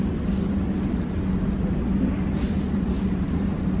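Steady low hum at one constant pitch, with a rumble beneath it and a few faint rustles.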